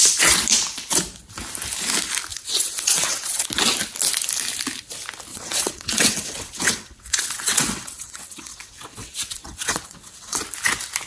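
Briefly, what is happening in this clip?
Thick clay slime being squeezed, poked, kneaded and stretched by hand, giving sticky crackling and squishing sounds.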